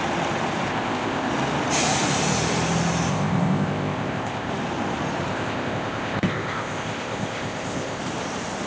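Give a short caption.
Buses and traffic passing on a rain-wet street.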